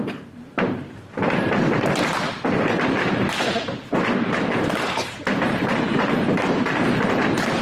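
Step team stepping, stomping and clapping: a few separate sharp stomps, then from about a second and a half in a dense, fast run of stomps and claps.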